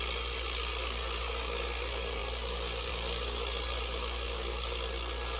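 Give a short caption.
Lot-O vibratory rock tumbler running on medium grit, its barrel loaded with Bahia agates, ceramic media and 120/220 silicon carbide: a loud steady low hum with a dense, even hiss of the load churning.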